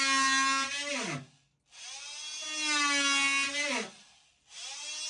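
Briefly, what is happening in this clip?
Cordless drill boring a starter hole through calcium silicate board for a jigsaw blade. The motor runs in four bursts of steady whine, its pitch falling each time it stops.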